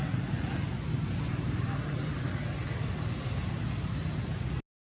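Steady low outdoor rumble with a hiss over it and no distinct event, cutting off abruptly to silence for about half a second at the end.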